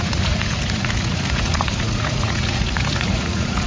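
Water spraying and pattering down at a splash pad: a steady hiss with many small droplet ticks.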